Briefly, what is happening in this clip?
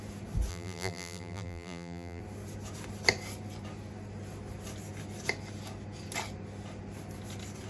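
Kitchen knife slicing a clementine into rounds on a plastic cutting board.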